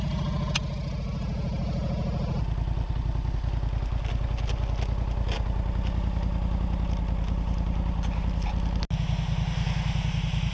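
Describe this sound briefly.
Polaris Sportsman 850 ATV's twin-cylinder engine running steadily as it is driven. The engine note jumps abruptly several times where the footage cuts from one short clip to the next.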